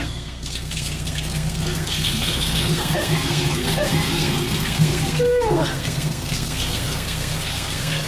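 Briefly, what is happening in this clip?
Shower running, water spraying steadily.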